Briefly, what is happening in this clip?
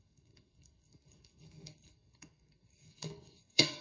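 Fillet knife slicing and scraping under the rib bones of a brown trout fillet on a plastic table, cutting the ribs out. It comes as short, separate strokes with quiet gaps between them.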